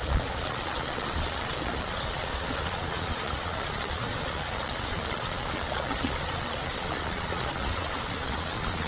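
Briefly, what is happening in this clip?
Steady rush of flowing water from a mountain stream, even and unbroken.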